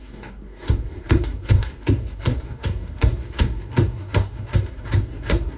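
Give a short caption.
Nakiri kitchen knife chopping a carrot into thin strips on a cutting board.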